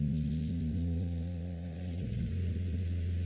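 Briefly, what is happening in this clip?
2015 Subaru WRX's turbocharged flat-four with a muffler-delete axle-back exhaust, driving on the road.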